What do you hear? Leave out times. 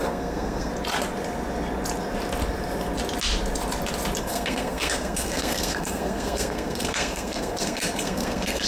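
A dog eating raw food: irregular wet smacking, chewing and licking clicks, with pauses between bites.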